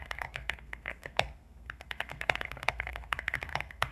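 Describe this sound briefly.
Steady typing on a Zuoya GMK67 mechanical keyboard with KTT Kang White linear switches, XDA keycaps and a three-layer tape mod on the case, giving a thocky keystroke sound. There are a few brief pauses in the typing.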